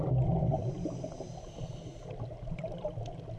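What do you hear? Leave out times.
Scuba regulator breathing heard underwater.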